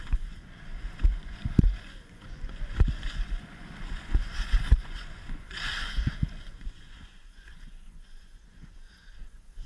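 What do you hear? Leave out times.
Skis sliding and carving over packed snow on a downhill run, a steady scraping hiss with irregular low thumps.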